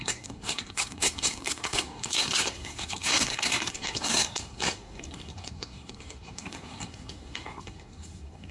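Panini World Cup sticker packets being torn open and crinkled, with stickers rustling. The tearing and crinkling is loudest from about one and a half to four and a half seconds in, then dies down to a few faint rustles.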